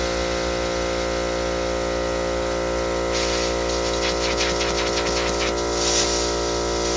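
Embraco hermetic refrigeration compressor running on mains power with a steady hum. From about three and a half seconds in, a hiss with rapid crackles joins it as air spits from the open discharge tube, carrying some of the oil and refrigerant still left in the unit.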